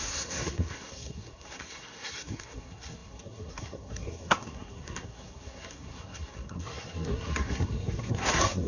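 A large black fabric sheet rustling and flapping as it is handled in a pickup truck bed, with scattered knocks and steps on the metal bed and one sharp click about halfway through.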